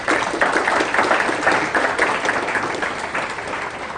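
Audience applauding, a dense patter of many hands clapping that is strongest at first and gradually fades toward the end.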